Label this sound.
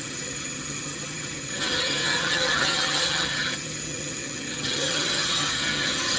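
welding arc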